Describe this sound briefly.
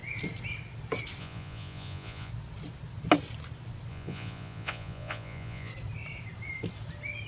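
Wooden salad servers knocking and scraping against a turned wooden bowl as a leafy salad is tossed, in scattered sharp clicks.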